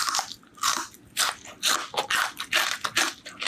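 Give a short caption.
Close-miked eating: crunchy biting and chewing of bitter gourd and crispy fried strands, a rapid run of crunches throughout.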